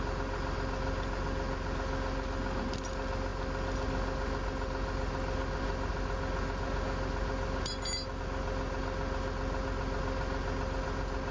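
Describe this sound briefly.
Tow truck engine running steadily with an even drone. Two brief clicks come through it.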